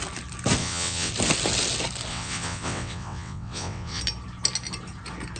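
Bubble wrap crinkling as it is crumpled and pulled open by hand for about three seconds, then a few light clicks of small toy parts being set down.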